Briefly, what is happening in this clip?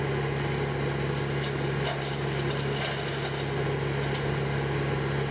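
Wood chipper engine running steadily, with stretches of wood being crushed and splintered as branches are fed through.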